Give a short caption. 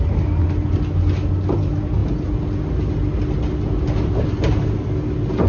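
Cabin noise of a rubber-tyred electric tram under way.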